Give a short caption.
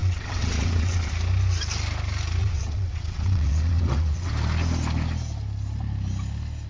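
Opel Frontera SUV's engine running at low revs, its note swelling and easing as the vehicle crawls through mud and over rocks, with occasional knocks from the chassis and tyres.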